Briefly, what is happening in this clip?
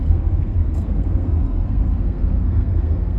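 Steady low rumble of a car heard from inside the cabin, engine and road noise with no change in pitch.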